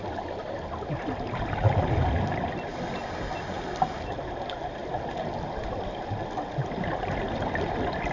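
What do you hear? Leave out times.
Scuba breathing heard underwater through a camera housing: a steady watery rush.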